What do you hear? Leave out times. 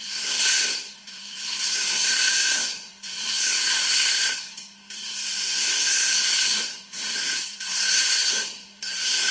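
Wood lathe running with a steady whine and hum while a turning tool cuts into a spinning walnut blank in repeated strokes.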